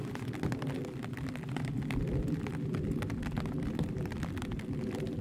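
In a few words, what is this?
rain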